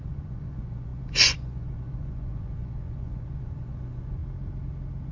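A single short, sharp sneeze about one and a half seconds in, over a steady low hum.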